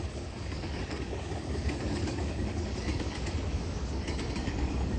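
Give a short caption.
Freight cars of a Norfolk Southern mixed freight train rolling steadily past, a continuous rumble with wheels clicking over the rail joints.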